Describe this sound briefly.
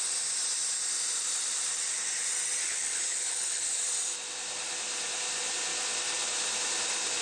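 Belt grinder running a partially worn 120-grit belt against the thin steel edge of a cleaver, grinding out edge chips: a steady loud hiss of abrasive on steel over the machine's hum.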